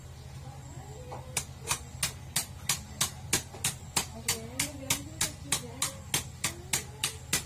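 Steady chopping on a cutting board, sharp strikes about three a second that begin about one and a half seconds in.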